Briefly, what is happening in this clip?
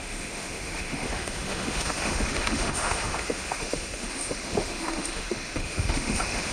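Kona Process 153 full-suspension mountain bike ridden down rooty, rocky singletrack: steady tyre and trail noise with a running rattle of the bike and frequent knocks and thumps over bumps.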